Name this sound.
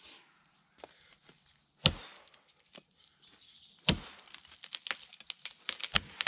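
tree felling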